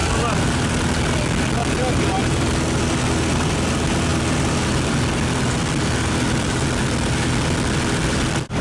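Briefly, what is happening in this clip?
Small jump plane's engine and propeller droning, with loud wind rushing through the open door onto the microphone. In the later part the steady engine tone fades out under a louder rush of wind, and there are two brief breaks in the sound.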